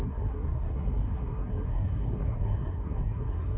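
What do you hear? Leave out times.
Steady low rumble of a car driving on the road, the engine and tyre noise heard from inside the cabin.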